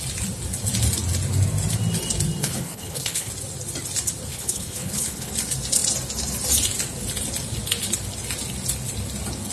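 Koftas crackling lightly in a little hot oil in an appam pan, scattered small pops throughout, with occasional taps and scrapes of a metal spoon against the pan as they are turned.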